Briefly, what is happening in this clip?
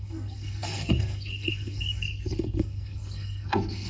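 Birds chirping, with a run of knocks and rustling handling noise close by.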